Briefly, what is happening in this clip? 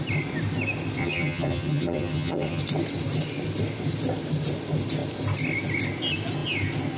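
Stone muller rubbed back and forth over seeds and water on a flat grinding stone: a steady wet grinding and scraping with many small clicks.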